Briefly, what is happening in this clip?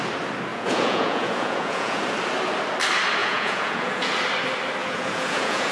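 Ice hockey game heard from rinkside in a large echoing arena: repeated sharp thuds of pucks, sticks and players hitting the boards, with indistinct shouts from players.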